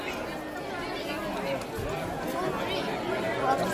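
Crowd chatter: many people talking at once, with no one voice standing out.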